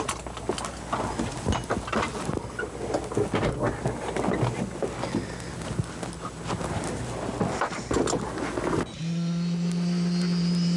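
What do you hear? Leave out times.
Helicopter turbine engine sound.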